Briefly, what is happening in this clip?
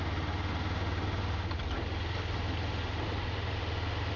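A car driving steadily along a road: an even low engine drone with tyre and road noise.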